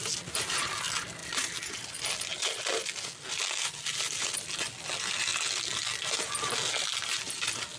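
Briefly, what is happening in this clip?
Small hard craft items, such as a jewelry-making tool, clinking, tapping and rattling as they are handled. Irregular clicks throughout.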